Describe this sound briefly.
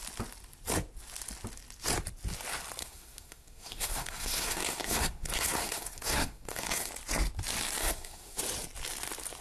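Thick, fluffy slime being stretched, folded and squeezed by hand, tearing and popping with sharp irregular snaps.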